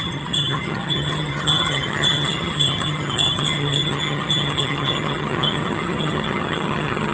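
A Transjakarta city bus drives past with its engine running over steady street-traffic noise, growing louder toward the end. Light metallic jingling comes and goes through the first two-thirds.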